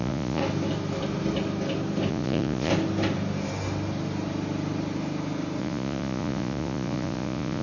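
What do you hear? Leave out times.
A plastic injection moulding machine's hydraulic unit humming steadily.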